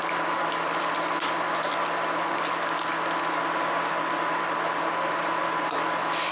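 A spoon stirring thick, simmering atole in a stainless steel pot, with soft swishing and scraping and a sharp knock against the pot about one and a half seconds in and again near six seconds. A faint steady high hum runs underneath.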